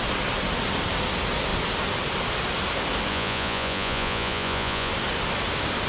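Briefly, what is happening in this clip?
Steady, even rush of falling water, a waterfall's continuous noise.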